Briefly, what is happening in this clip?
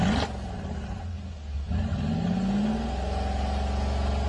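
Mercedes-Benz X166 GLS500's twin-turbo V8 revved through a valved cat-back exhaust with a sport resonator, valves open.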